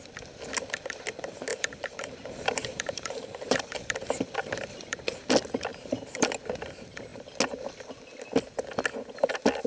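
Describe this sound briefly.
Irregular knocks, clicks and rustling close to the microphone.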